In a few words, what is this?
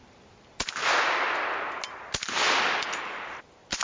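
rifle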